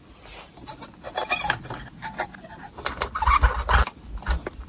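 Cotton swab with contact cleaner scrubbing the coiled-spring battery terminals of a 1980s Sanyo personal cassette player: faint, irregular scratching and rubbing with small clicks. A few light knocks of handling come in the second half.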